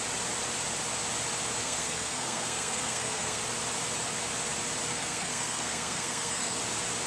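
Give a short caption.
Steady mechanical hum and hiss of background machinery or air handling, with a faint steady tone.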